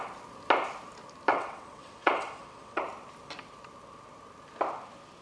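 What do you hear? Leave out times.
Kitchen knife chopping tofu on a plastic cutting board.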